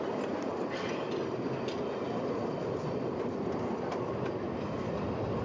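750 mm narrow-gauge passenger carriages rolling slowly past close by: a steady rumble of wheels on rail with a sharp clack about once a second as the wheels cross rail joints.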